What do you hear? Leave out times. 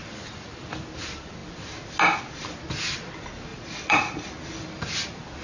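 Stainless steel rolling pin rolling out a flour-dusted ball of samosa dough on a stone chapati board: soft rubbing strokes with a few sharp clicks of metal on stone.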